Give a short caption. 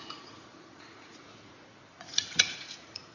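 A metal spoon scraping and clinking against a blender jug and a white ceramic bowl as chopped vegetable-and-fruit mash is spooned out.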